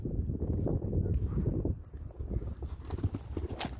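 A horse's hoofbeats on turf as it comes in toward a brush fence at a canter and takes off over it, with a sharp click near the end.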